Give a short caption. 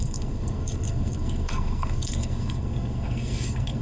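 A person chewing food with the mouth close to the microphone, with scattered sharp smacks and clicks of eating, inside a car. A steady low hum runs underneath.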